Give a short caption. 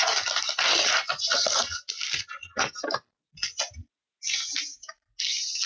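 Wrapping of a 2015-16 O-Pee-Chee hockey card box and its packs being torn open by hand.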